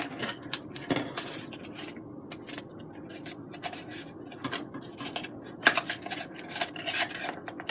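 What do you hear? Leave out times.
Foam board being held and shifted by hand while hot glue sets: irregular small clicks and scratches over a faint steady hum.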